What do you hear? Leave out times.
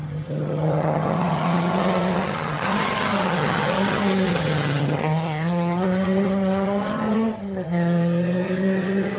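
Rally cars driven hard on a special stage, engines revving high and dropping again at each gear change, one car after another passing.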